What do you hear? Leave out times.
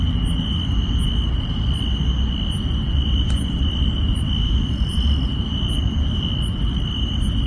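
Grass insects chirping at night in a steady, unbroken high trill on one pitch.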